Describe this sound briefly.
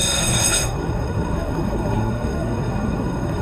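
Steady machinery hum with several sustained tones over a low rumble.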